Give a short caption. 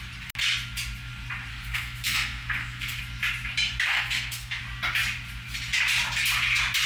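A metal whisk scraping and clinking against a saucepan of thick béchamel sauce.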